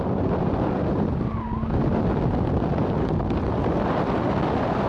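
Mazda RX-8 accelerating hard on an autocross course, heard from a camera mounted at the car: engine, tyre and wind rumble, briefly easing about one and a half seconds in before picking up again.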